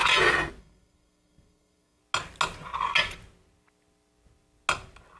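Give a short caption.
Knife sawing through a dense honey cake, with sharp clicks and scrapes where the blade meets the serving platter, in three short bouts.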